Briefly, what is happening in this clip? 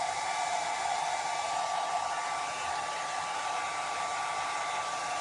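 Handheld hair dryer running steadily, a constant rush of air with a steady hum in it, blowing on a pug's wet coat.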